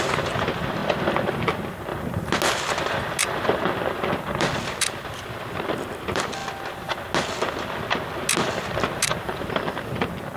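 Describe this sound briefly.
Aerial firework shells bursting.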